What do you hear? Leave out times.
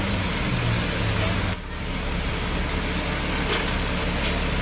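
Car engine idling, heard from inside the cabin as a steady low hum.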